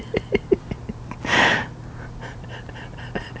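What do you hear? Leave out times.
A man chuckling quietly under his breath.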